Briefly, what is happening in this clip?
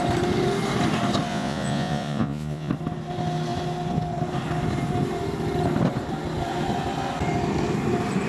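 Bobcat T66 compact track loader's diesel engine running steadily, with gravel crunching and scraping under the bucket and tracks as it spreads crushed-and-run stone.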